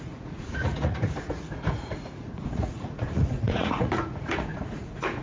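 Whiteboard eraser wiping across the board in a series of short strokes, the loudest about three and a half seconds in.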